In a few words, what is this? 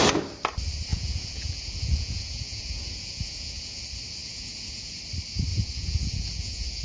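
pressure washer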